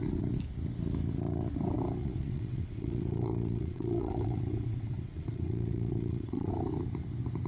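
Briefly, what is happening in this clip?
Tuxedo cat purring loudly and steadily.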